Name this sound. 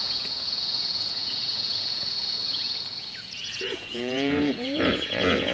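hippopotamus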